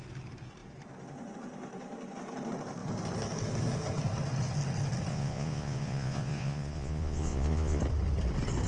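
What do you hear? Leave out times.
Electric model train running on the layout's track: a steady motor hum with wheel rumble.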